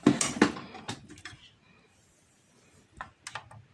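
Handling noises: a scatter of light clicks and knocks as small objects are picked up and moved about, falling quiet in the middle and coming back with a few more clicks near the end.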